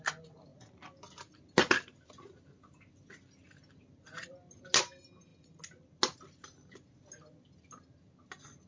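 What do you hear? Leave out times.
Miniature stainless-steel toy kitchen utensils clinking and tapping against each other as they are handled, including a tiny spice box's cups and a small ladle. Sharp, separate clinks are scattered throughout.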